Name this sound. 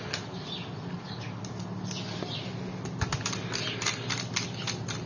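hand tools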